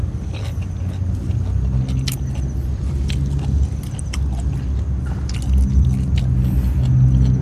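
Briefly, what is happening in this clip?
A person chewing and biting crunchy winged bean pods, with many short crisp crunches scattered through. A steady low rumble runs underneath.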